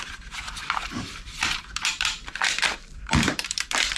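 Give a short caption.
Plastic toy guns being handled and set down among others in a box.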